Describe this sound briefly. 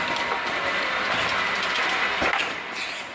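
An automatic vial filling, capping and labelling line running, making a steady mechanical clatter of conveyors and glass vials with many small clicks.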